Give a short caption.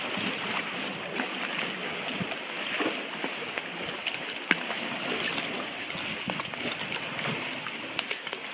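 Kayak paddling: paddle blades splashing and water sloshing around the hull in a steady wash of water noise, with small sharp splashes and knocks throughout.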